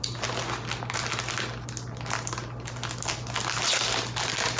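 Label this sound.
packaging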